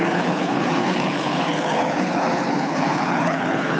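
Engines of a pack of small speedway race cars running hard together: a loud, steady drone with several pitches wavering up and down as the cars lap.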